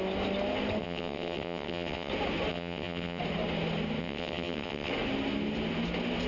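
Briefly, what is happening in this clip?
Rallycross car's engine heard from inside its stripped cabin at racing speed, the pitch climbing and falling over and over as the driver accelerates and lifts.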